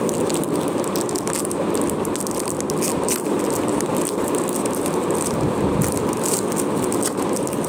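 Foil wrapper of a Pokémon card booster pack crinkling and crackling as it is torn open and the cards inside handled, with many small rapid clicks.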